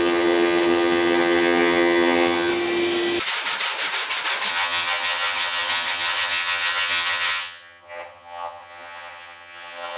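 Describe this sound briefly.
Table saw cutting a strip of wood: a loud, steady cutting noise with a steady hum that starts abruptly after a few knocks of wood being handled, and stops suddenly.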